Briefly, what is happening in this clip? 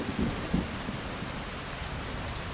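Steady rain falling.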